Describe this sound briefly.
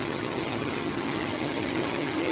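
Fast floodwater rushing over a submerged road, a steady rushing noise.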